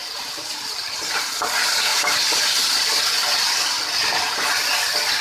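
Capsicum, carrot and onion stir-frying in tomato sauce in a hot pan: a steady sizzle as a spatula stirs, growing louder about one and a half seconds in, with a couple of sharp clicks of the spatula against the pan.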